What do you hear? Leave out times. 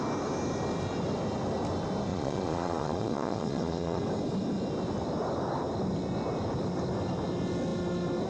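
Electric RC plane's brushless motor and propeller running steadily: a whine with a haze of air noise beneath it, its pitch drifting a little with the throttle.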